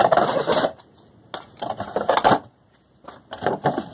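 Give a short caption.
Thin cardboard packaging boxes being ripped apart by hand: repeated tearing and crackling of paperboard in irregular bursts with short pauses between them.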